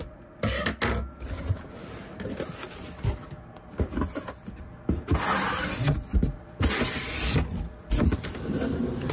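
Cardboard shipping box being opened by hand: flaps and cardboard inserts scraping, rustling and knocking. The loudest parts are two longer scraping rustles about five and a half and seven seconds in.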